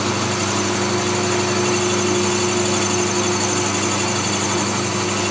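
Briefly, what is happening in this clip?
Victor metal lathe running steadily, its motor and belt-driven spindle giving an even hum with a few steady tones, while it faces the top of a freshly relined motorcycle cylinder block.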